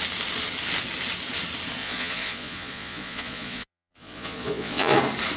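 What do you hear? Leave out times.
Grated coconut and sugar sizzling in a hot kadai, stirred and scraped with a silicone spatula. A steady crackling hiss.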